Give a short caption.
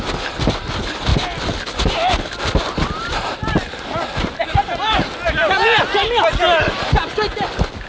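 Referee's whistle.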